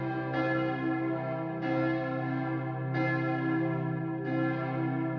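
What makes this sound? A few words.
church bell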